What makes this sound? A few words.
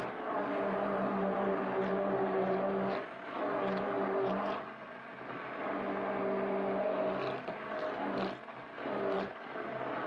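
stick blender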